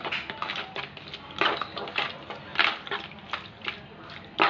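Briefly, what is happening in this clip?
A hand squishing and mixing raw prawns in Schezwan chutney in a bowl. The sound is irregular wet squelches and short sharp clicks of fingers against the bowl.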